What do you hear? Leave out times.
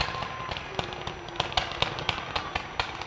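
Fireworks display.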